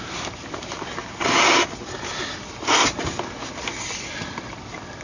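Leather glove lace pulled quickly through the lacing holes of a baseball glove, twice, with a zipping sound. The first pull comes about one and a half seconds in and is longer; the second, shorter one comes about three seconds in.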